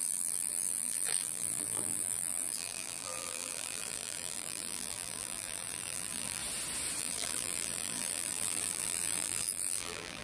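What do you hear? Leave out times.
1000 W fiber laser cutting machine cutting 4 mm carbon steel plate.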